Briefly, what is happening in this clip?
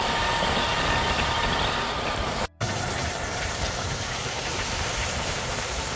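Engine and road noise of a moving, crowded small passenger vehicle heard from its rear step.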